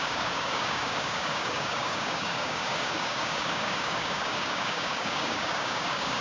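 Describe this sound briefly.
River water flowing: a steady, unbroken rush of running water.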